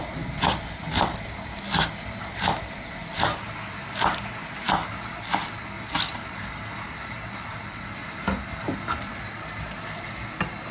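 Kitchen knife chopping scallions on a bamboo cutting board: about ten sharp chops, roughly one every three-quarters of a second, stopping a little after five and a half seconds in. A few faint knocks follow later.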